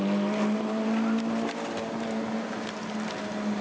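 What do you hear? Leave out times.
Lamborghini Aventador LP700-4's 6.5-litre V12 running steadily at low revs while rolling slowly.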